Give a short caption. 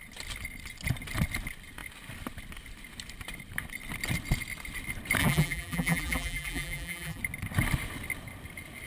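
Mountain bike riding fast down a dirt trail: tyre rumble over the dirt and rattle of the bike. Sharp knocks come again and again as it hits bumps and lands jumps.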